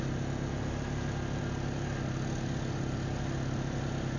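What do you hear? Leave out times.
ATV engine running steadily at cruising speed while riding along a dirt trail, with the drone of the engine holding level and no stops or big revs.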